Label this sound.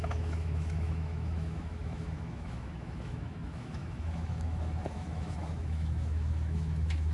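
engine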